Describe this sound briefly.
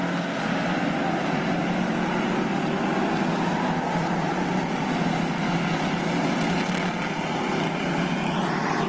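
Several V8 enduro race cars running hard around an oval track, a loud steady mass of engine noise.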